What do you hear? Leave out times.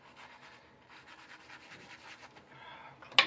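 Paintbrush scrubbing back and forth on watercolour paper to lift and soften the paint.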